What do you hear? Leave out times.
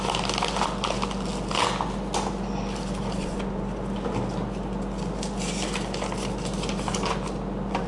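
An envelope being torn open and its paper crinkled and rustled.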